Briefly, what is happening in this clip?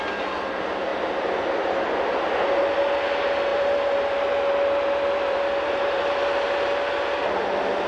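Timberjack 618 feller buncher working: its diesel engine and hydraulics running steadily under load.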